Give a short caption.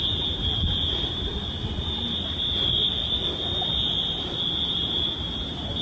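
Wheelock fire alarm horns sounding together in a school fire drill, a steady high-pitched tone that swells and fades a little but never stops, over a low rumble.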